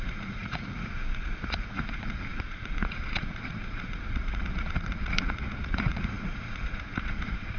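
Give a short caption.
Mountain bike rolling fast along a woodland trail, heard from a handlebar-mounted camera.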